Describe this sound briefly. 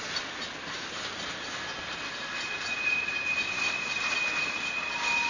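Southern Pacific freight cars rolling past close by, wheels clicking over the rail joints.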